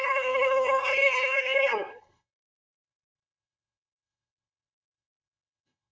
Dinosaur sounds
beast, dragon, groan, growl, horror, monster, scary, screaming, tyrex, zombie